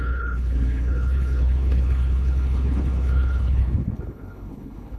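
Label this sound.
wheel loader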